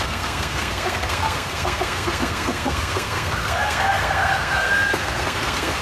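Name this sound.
rooster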